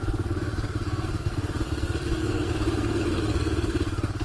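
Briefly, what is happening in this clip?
ATV engine idling steadily with a fast, even pulse.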